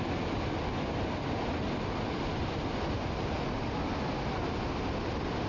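Horseshoe Falls at Niagara: the steady, unbroken roar of a huge volume of water plunging into the gorge.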